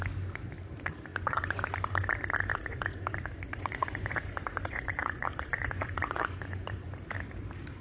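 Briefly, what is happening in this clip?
Hot-spring water trickling and splashing into the bath pool.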